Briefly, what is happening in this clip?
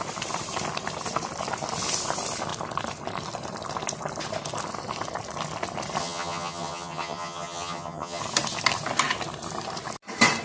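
Asam pedas gravy boiling in a pan, a steady bubbling crackle.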